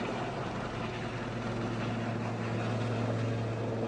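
Air ambulance helicopter flying overhead after lift-off: a loud, steady engine and rotor sound with a strong low hum.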